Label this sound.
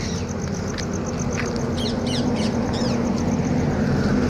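birds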